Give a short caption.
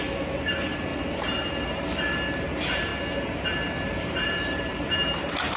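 O gauge Lionel model train running on three-rail track, with a steady rumble of motor and wheels.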